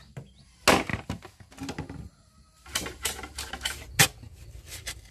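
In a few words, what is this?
impacts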